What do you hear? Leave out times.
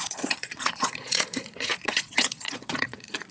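Close-miked eating: crunching and chewing a fried dumpling.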